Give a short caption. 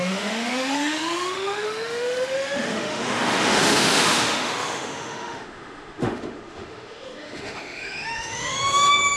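NIO Gen2 Formula E car's electric powertrain whining through several pull-aways and passes, the pitch rising as it accelerates and bending down as it goes by, over the hiss of tyres on wet asphalt.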